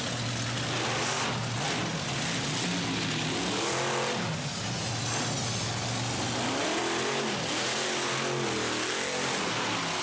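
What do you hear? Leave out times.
Monster truck engines running loud at high revs.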